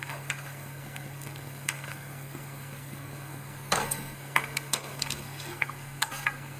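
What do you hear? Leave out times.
A metal spoon scrapes and knocks against an aluminium pot as chunks of boiled lamb are stirred into sautéing onions, with a faint sizzle of oil.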